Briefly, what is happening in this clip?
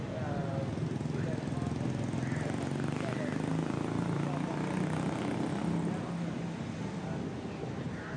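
Street ambience of steady traffic, a low engine hum running throughout.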